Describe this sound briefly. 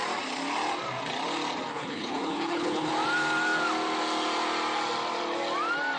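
Monster truck engine running hard.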